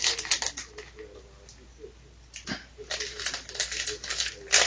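Crinkling and rustling of a polvorón shortbread's wrapper being handled, with a quiet pause in the middle and a louder crinkle near the end.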